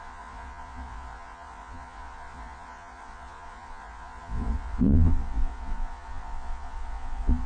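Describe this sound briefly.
Underwater action camera in its waterproof housing, recording a faint steady hum.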